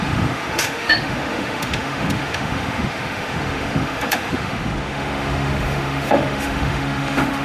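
Scattered clicks and light metal knocks as a wrench turns the press screw of a tie rod end puller to force the outer tie rod end out of the steering knuckle. A steady low hum comes in about halfway through.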